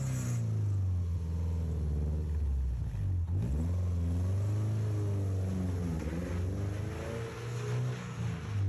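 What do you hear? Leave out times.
Subaru Forester 2.0's flat-four engine revving through an aftermarket stainless-steel exhaust. Pitch swings up and down, first in slow sweeps.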